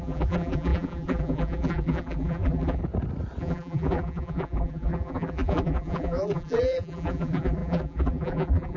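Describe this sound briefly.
Heavy wind buffeting on the microphone of a camera riding on a moving vehicle's roof, over a steady rumble of road and engine noise.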